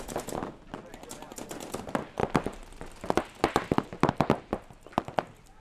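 Paintball markers firing: a fast string of shots at the start, then scattered pops and short bursts, the sharpest clustered near the middle and end. Shouting voices come in faintly early on.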